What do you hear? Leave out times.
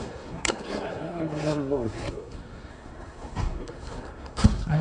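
Cardboard shoe boxes, lids and paper being handled on a counter: a few sharp knocks and rustles, with voices in the background.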